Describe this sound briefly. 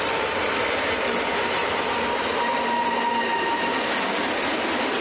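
PKP Intercity ED161 (PESA Dart) electric multiple unit passing slowly at close range.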